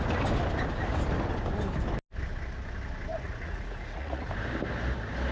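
Engine and road noise of a 4x4 safari vehicle driving over a rough dirt track, a steady loud rumble. It cuts out abruptly for a moment about halfway through, then carries on.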